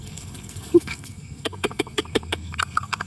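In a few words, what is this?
tongue click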